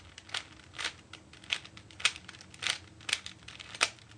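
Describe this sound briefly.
Dayan Guhong 3x3 speedcube being turned fast by hand: rapid runs of plastic clicks as the layers snap round.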